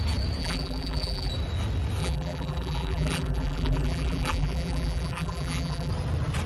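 Large knife chopping the husk of a green coconut on a wooden board, a short stroke about every half second to a second, over a steady low rumble of street traffic. A thin high squeal sounds through the first three seconds.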